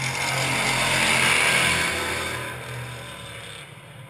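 Stock cars racing past on the oval, their engines growing louder to a peak about one and a half seconds in and then fading as they go by.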